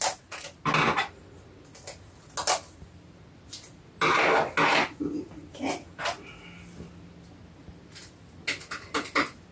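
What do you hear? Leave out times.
Crafting handling noises as sticky tape is used to fix elastic bands onto a jar lid: a scattering of separate clicks and crinkles.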